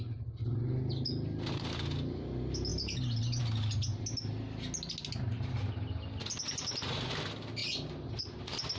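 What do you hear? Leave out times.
Lovebirds chirping with many short, high calls throughout, with wings flapping and fluttering against the wire mesh.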